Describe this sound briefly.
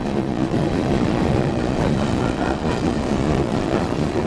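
Empty coal cars of a freight train rolling steadily past: a continuous rumble and rattle of the empty gondolas, with the clickety-clack of wheels over the rail.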